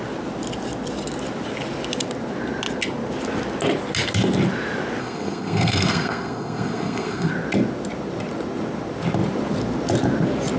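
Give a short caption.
Scattered sharp clicks and taps of plastic toy pieces being handled.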